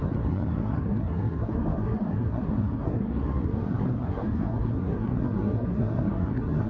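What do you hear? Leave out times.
Steady rumble and rush of an N700 series Shinkansen running at speed, heard inside the passenger cabin.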